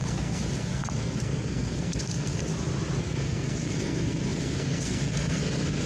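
Steady low rumble of outdoor background noise, with one short high squeak about a second in.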